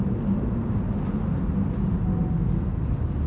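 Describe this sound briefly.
Steady low rumble of wind on the microphone mixed with distant city noise, high above the city.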